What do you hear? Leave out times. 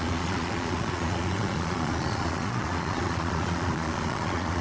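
Continuous road traffic noise, steady throughout.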